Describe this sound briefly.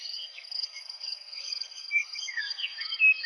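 Meadowlarks singing: short clear whistled notes, many sliding down in pitch, in quick overlapping phrases, over a steady high insect trill like a cricket chorus.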